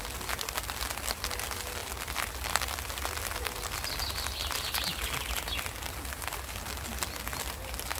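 Wind buffeting the microphone in the open air, with scattered light clicks. A faint high bird call comes in about three and a half seconds in and lasts under two seconds.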